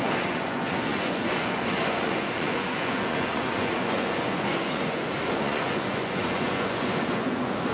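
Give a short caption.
Steady, loud machine noise from a steel mill's pusher reheating furnace and roller table.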